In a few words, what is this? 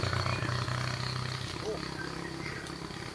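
vehicle engine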